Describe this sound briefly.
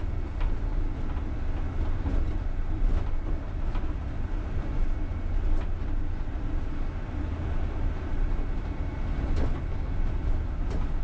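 UTTZ-6241.01 (MAZ-203T) trolleybus driving along, heard from the driver's cab: a steady deep rumble of running gear and tyres.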